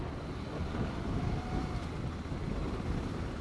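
Motorcycle riding along, its engine and road noise mixed with wind rushing over the microphone in a steady low rumble.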